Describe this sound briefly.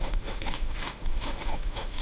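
Crisp biscuits and a crunchy cereal bar with raisins being bitten and chewed, with many irregular sharp crunches.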